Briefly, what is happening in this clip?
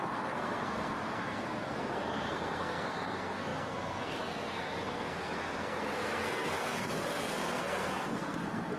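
Classic Scania V8 trucks driving past.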